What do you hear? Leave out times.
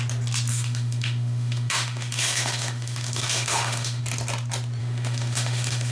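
Foil trading-card pack wrapper crinkling and being torn open by gloved hands.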